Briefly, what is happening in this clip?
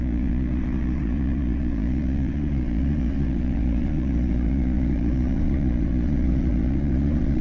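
2009 Audi R8's engine idling steadily.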